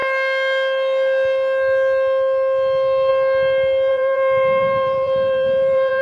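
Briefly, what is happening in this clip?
Federal Signal T-128 outdoor warning siren sounding a steady alert tone: one constant high pitch with no rise or fall. The tone swells and fades slightly as the rotating head sweeps around.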